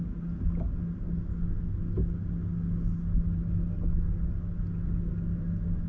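Steady electric hum of a bow-mounted trolling motor running at one even pitch, over an irregular low rumble of wind on the microphone.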